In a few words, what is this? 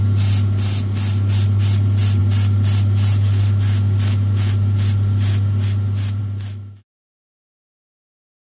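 spray paint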